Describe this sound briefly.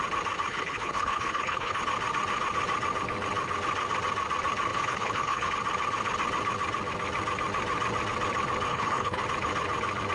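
Myford Tri-Leva lathe running steadily under power, with a boring head in the chuck skimming the boss on a small lathe's casting; a continuous machine hum with one strong steady tone.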